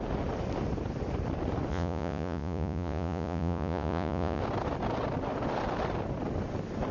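Strong wind, 25 to 30 knots, buffeting the microphone over choppy water splashing. The splashing grows stronger from about three and a half seconds in to about seven.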